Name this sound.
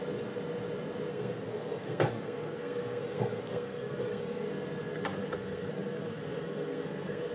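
lab equipment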